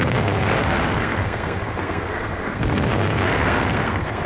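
Naval gunfire in a shore bombardment: a sudden heavy blast that rolls on into a continuous deep rumble, swelling again about three seconds in.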